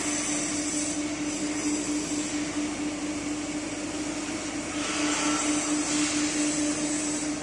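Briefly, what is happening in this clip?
Hydraulic pump unit of a 400-tonne deep drawing press running with a steady hum, with stretches of louder hiss coming and going.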